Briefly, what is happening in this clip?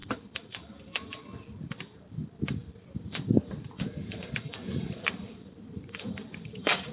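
Wood fire crackling.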